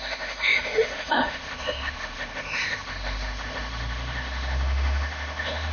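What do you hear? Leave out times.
Dog panting faintly with its tongue hanging out.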